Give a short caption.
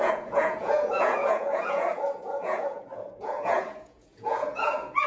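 A Belgian Malinois-type dog barking repeatedly from a kennel.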